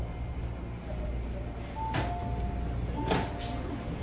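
MTR East Rail Line MLR train's sliding passenger doors opening at a station: a falling two-note chime with a clunk about two seconds in, then another falling two-note chime with two more clunks a second later, over the steady low hum of the stopped train.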